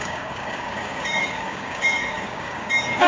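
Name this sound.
train horn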